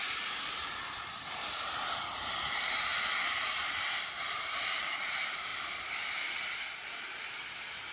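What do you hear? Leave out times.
Loud hiss of steam from Bulleid Battle of Britain class pacific 34067 Tangmere as it pulls out, the steam billowing from around its cylinders.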